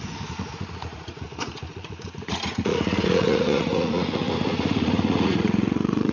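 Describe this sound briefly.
Motorcycle engines running and revving as sport bikes ride past close by.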